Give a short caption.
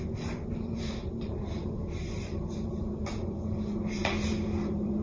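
A woman's breathing during a floor exercise.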